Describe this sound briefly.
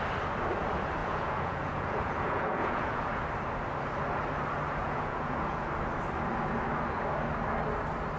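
Diesel locomotive engine of a slow-moving freight train, heard from a distance as a steady low hum under a broad outdoor hiss.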